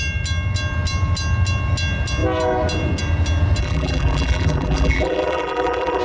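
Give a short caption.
Grade-crossing warning bell ringing in fast, even strokes as the gates lower.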